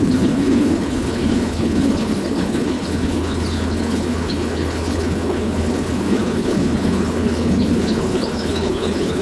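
Small songbirds chirping: short, high calls scattered through, coming thicker near the end. Under them runs a steady low rumble of background noise.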